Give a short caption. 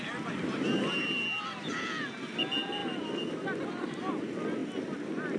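Wind rumbling steadily across the microphone, with many scattered, distant shouts and calls from soccer players and spectators.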